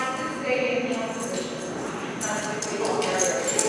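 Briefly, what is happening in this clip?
Indistinct voices talking, echoing in a large hall, with a few sharp clicks.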